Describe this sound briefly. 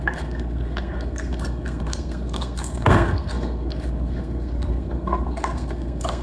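A Belgian Malinois chewing a beef rib bone: irregular sharp crunches and cracks of bone between its teeth.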